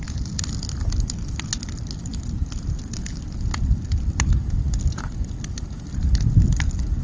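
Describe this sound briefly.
Bonfire of dry branches burning, crackling with frequent sharp pops over a low rumble that swells a few times.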